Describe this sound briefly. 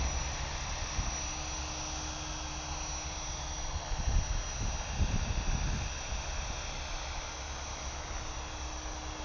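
Align T-Rex 550E electric RC helicopter in flight, its brushless motor giving a steady high whine over the whoosh of the spinning rotor blades. Several bouts of low rumbling from wind on the microphone.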